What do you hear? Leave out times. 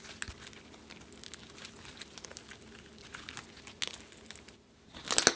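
Hands squishing, stretching and kneading thick slime with clay worked into it: a continuous run of sticky crackles, pops and crinkly tearing sounds.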